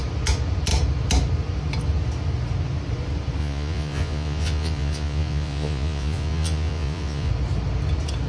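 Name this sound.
hammer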